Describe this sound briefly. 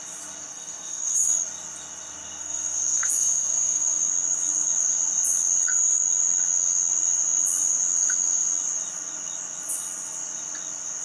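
Night insects, crickets among them, trilling steadily at a high pitch.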